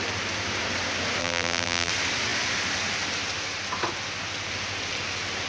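Heavy rain pouring onto a flooded street as a steady, dense hiss, with car tyres swishing through the standing water.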